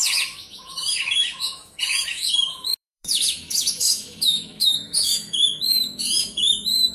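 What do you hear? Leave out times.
Oriental magpie-robin (kacer) singing hard: a fast, varied stream of high chirps, whistles and trills with hardly a break.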